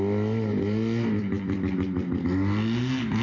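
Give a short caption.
Yamaha 440cc two-stroke engine in a golf cart being driven hard, its pitch climbing and falling back over and over as the throttle is opened and let off.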